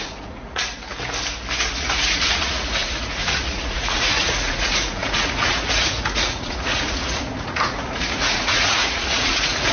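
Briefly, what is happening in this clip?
Small plastic LEGO bricks clattering and rattling as a hand rummages through them in a plastic zip-lock bag, mixed with clicks of bricks being handled.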